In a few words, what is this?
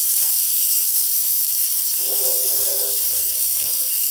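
frying pan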